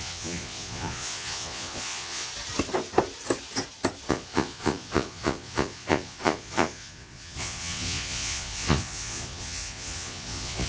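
Hammer blows on wood, a quick even run of about a dozen strikes at three to four a second, then a single strike near the end. A low steady hum comes in about seven seconds in.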